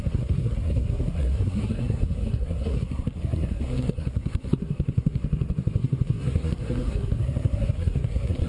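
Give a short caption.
Royal Enfield single-cylinder motorcycle engine running at a steady cruise, heard from on the bike as a rapid, even run of exhaust pulses.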